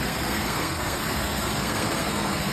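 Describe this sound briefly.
Indoor mall water fountain, many jets spraying and splashing into the basin in a steady rush of water.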